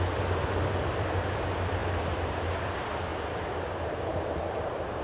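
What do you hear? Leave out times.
Steady low jet roar from an Airbus A350-941's Rolls-Royce Trent XWB turbofans, fading slowly as the airliner moves away and settles onto the runway to land.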